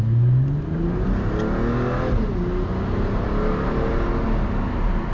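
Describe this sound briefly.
Mercedes-Brabus CLS engine under acceleration, heard from inside the cabin over a steady low drone of engine and road noise.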